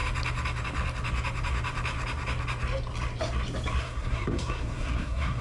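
An American Bully dog panting steadily.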